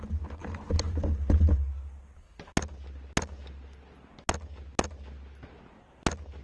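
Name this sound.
rifle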